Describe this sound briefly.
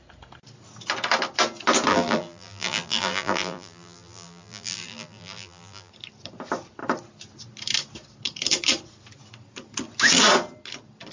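Mechanical workshop sounds from tools and drill-hammer parts.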